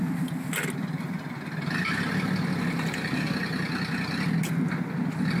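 Car engine running steadily, with a couple of light clicks, then getting louder about five and a half seconds in.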